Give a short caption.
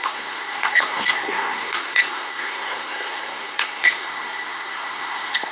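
Evolio iSmart 4K action camera's key-tone beeper giving short, high confirmation beeps as its touchscreen is tapped through the settings menu. About a dozen beeps, mostly in quick pairs.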